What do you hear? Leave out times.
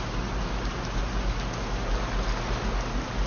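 Steady rain falling, an even hiss with many fine drop ticks, with low steady humming tones mixed in underneath.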